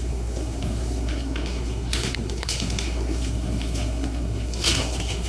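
A litter of puppies eating their first solid food from a metal bowl: soft, wet chewing and squishing with scattered small clicks against the bowl, over a steady low hum.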